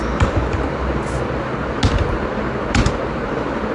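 Three separate computer keyboard key clicks, the last the loudest, over faint steady background noise.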